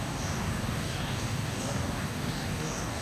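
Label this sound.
ambience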